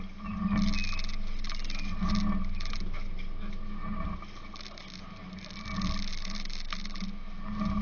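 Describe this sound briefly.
Rubbing, irregular knocks and rustling from an action camera strapped to an elephant as she walks and feeds in brush, with louder stretches of scraping as branches and leaves brush past.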